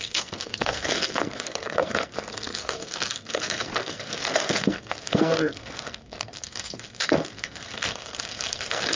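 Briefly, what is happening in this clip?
Trading-card pack wrappers being crinkled and torn open by hand, a run of irregular crackly rustles with short pauses.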